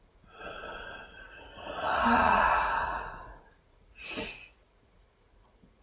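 A woman's deep, audible sigh: a long breath out through the open mouth that swells for a couple of seconds and fades. A brief, shorter breath sound follows about four seconds in.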